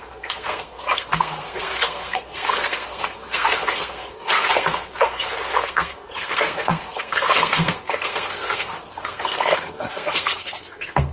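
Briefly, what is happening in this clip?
Water from a garden hose running and splashing into a plastic bucket, with sloshing as the hose is moved about.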